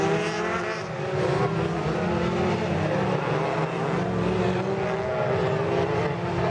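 Autocross race car engines running hard at high revs on a dirt track, their pitch rising and falling as they accelerate and lift through the corners.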